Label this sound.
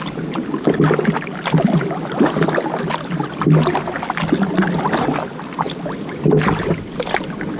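kayak paddle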